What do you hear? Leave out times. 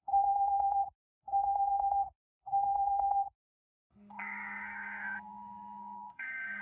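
Emergency alert tones.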